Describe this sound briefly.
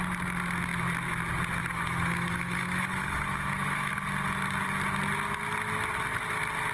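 Motorcycle engine at speed on a track, heard from an onboard camera under heavy wind rush.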